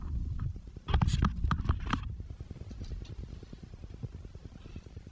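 Hand tools knocking against the metal brake pedal assembly of a Honda CRF110: a quick run of five or six sharp metal clicks and knocks about a second in, then faint handling ticks.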